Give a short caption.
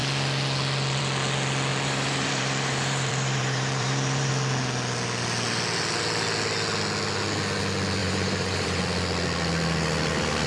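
John Deere 4430 pulling tractor's turbocharged six-cylinder diesel running loud and hard under full load as it pulls the sled down the track.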